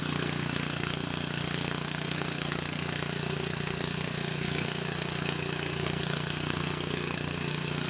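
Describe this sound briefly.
Oshima walk-behind mini tiller's small engine running steadily under load while its rotary tines dig into dry soil.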